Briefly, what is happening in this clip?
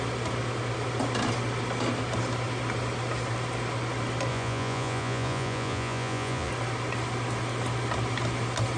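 Chopped garlic and onions sautéing in oil in a nonstick pan, a steady sizzle with occasional clicks as a wooden spatula stirs and taps the pan, over a constant low hum.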